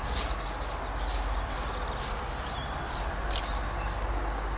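Footsteps on dry grass, a soft swish about twice a second, as someone walks off across the field, with a few faint bird chirps behind them.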